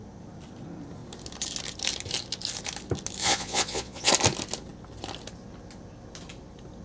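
Foil wrapper of a Panini Prizm trading card pack being torn open by hand, crinkling and tearing for about three seconds, then a few light crackles.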